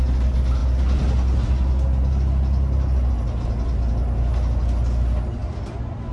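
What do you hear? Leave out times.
Cummins diesel engine of an Alexander Dennis Enviro 500 MMC double-deck bus under way, heard from inside the cabin: a loud, low drone that drops away briefly a few times as the bus shifts gear or eases off, along with road and body rattle.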